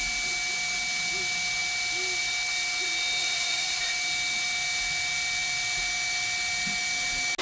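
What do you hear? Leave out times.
Router spindle on a LowRider CNC machine running with a steady whine.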